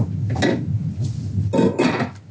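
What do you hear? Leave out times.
A stainless steel cooking pot clinking and knocking on a kitchen counter as it is handled and dried, several separate knocks, some ringing briefly.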